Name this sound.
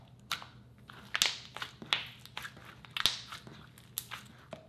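slime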